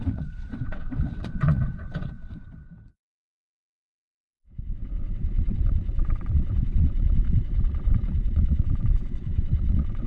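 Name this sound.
boat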